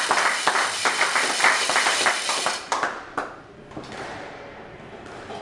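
Spectators applauding for about three seconds, a dense patter of claps. The applause dies away, and a few squash ball strikes follow, ringing in the walled court.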